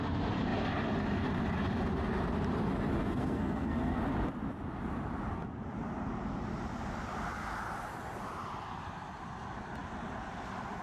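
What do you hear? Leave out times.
Twin jet engines of a Southwest Boeing 737 at takeoff power as it rolls and climbs out.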